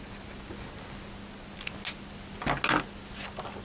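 A pen set down on the desk with a sharp click about halfway through, then a brief crisp rustle and scrape of a thick paper card being picked up and handled.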